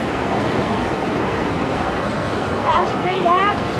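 Steady wash of stream water running over a shallow riffle. There is a short click right at the start and a faint voice near the end.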